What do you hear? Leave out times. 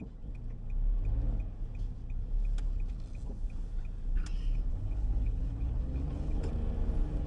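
Car cabin sound while driving: a steady low rumble of engine and road noise.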